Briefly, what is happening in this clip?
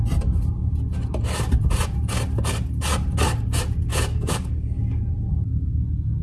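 Volkswagen Passat oil filter housing cap being unscrewed by hand.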